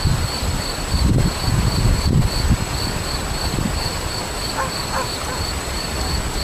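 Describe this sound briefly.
Shallow river rushing over stones as a steady wash of water, under a continuous high-pitched insect trill.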